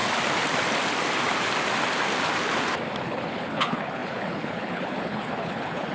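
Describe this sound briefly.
A shallow mountain stream rushing steadily over rocks.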